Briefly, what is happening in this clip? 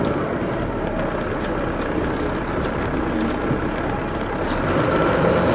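Detroit Diesel Series 60 diesel engine of an MCI D4500 coach running steadily.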